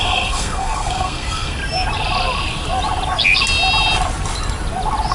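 Wildlife calling around a spring marsh: short, rippling low calls repeat about once a second, with higher drawn-out trills and a few sharp chirps above them.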